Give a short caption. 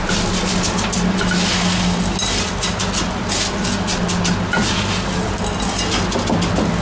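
Crushed cornflake breading crackling and rustling as gloved hands press and turn raw chicken pieces in it on a plate, in many small irregular crunches, over a steady low hum.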